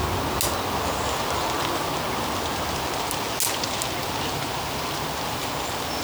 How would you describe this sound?
Soundscapes > Nature
Sticks snapping in nature
Sticks snapping in a forest with trees rustling and birds chirping. Recorded with a Rode NTG-3.